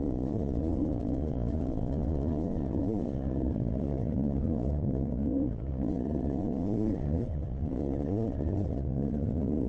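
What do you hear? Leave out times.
Yamaha YZ250 two-stroke dirt bike engine revving up and down as it is ridden over rough ground.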